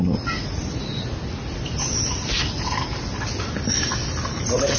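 Insects chirping in the background, a faint, high-pitched, evenly pulsing sound that swells into a louder pulsing buzz near the end.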